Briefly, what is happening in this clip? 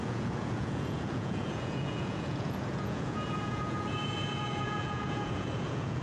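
Busy road traffic running, with a steady engine and tyre rumble.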